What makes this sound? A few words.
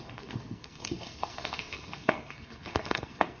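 plastic toy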